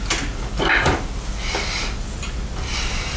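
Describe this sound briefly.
Hand tap in a tap wrench being turned to cut threads into a drilled hole in a meranti hardwood vise arm.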